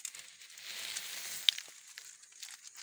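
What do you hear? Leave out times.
Dry coconut coir fibre rustling and crackling as handfuls are pulled apart and spread by hand, with two sharp clicks.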